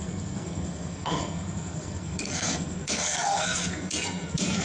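Metal spatula stirring in a metal kadai as water is added to the masala: a few sharp knocks against the pan and a longer scraping stretch just past the middle.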